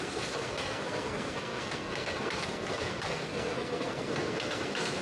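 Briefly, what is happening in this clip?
Freight train cars rolling past, their wheels clicking over the track above a steady rumble.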